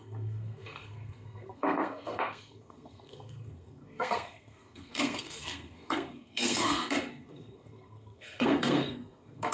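A spatula stirring a pan of curry, scraping and clinking against the kadai in a run of short strokes roughly a second apart, beginning about one and a half seconds in.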